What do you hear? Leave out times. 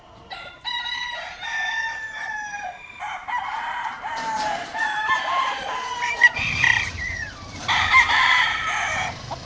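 Several gamecock roosters crowing repeatedly, one call after another, with clucking in between.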